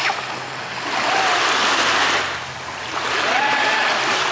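Rush of waves and wind, with the thin high whine of an RC speedboat's electric motor in the distance. About a second before the end the whine rises in pitch as the throttle opens, holds briefly, then fades.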